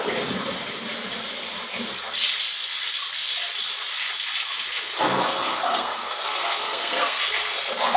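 Water running hard from the spout of a newly installed single-lever hot-and-cold shower mixer valve, a steady hissing rush as the new valve is tested. The rush changes twice, getting brighter about two seconds in and fuller about four and a half seconds in.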